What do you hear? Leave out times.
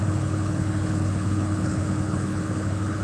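Heavy logging truck's diesel engine running steadily.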